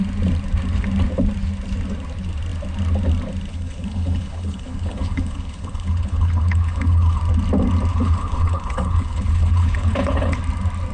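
Outboard motor running steadily at trolling speed, with wind rumbling on the microphone and a few short knocks in the second half.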